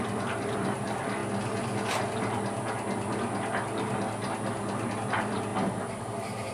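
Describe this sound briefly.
Metal shaper slotting a keyway in an aluminium pulley bush.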